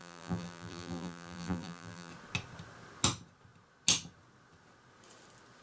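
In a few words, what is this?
screwdriver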